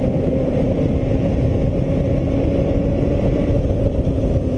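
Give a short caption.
Suzuki Bandit's inline-four engine pulling steadily under way.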